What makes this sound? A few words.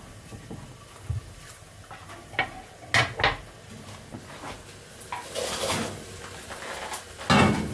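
cookware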